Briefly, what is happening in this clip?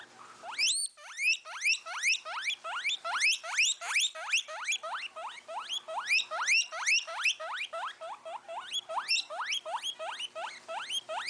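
Guinea pig squeaking.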